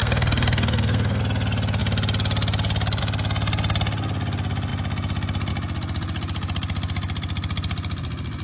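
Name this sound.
walking tractor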